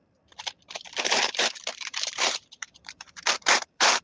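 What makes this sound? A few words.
wax paper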